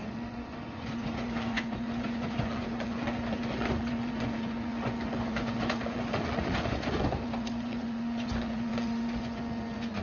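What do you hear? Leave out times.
Mack LR garbage truck's engine running at raised revs while the Heil 5000 rear-loader packer cycles, with repeated clanks and knocks from the hopper.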